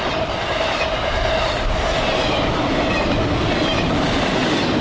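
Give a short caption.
Double-stack container well cars of a freight train passing at speed: a loud, steady rumble of steel wheels on rail, with repeated clickety-clack as the wheelsets cross rail joints and a thin steady ringing tone above it.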